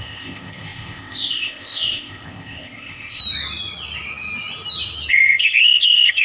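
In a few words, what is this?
magpie-robin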